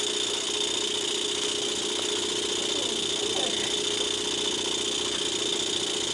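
Luton Bowman BM valveless model steam engine running steadily on live steam and driving a small dynamo, a constant hum with a steady hiss from the gas-fired boiler plant.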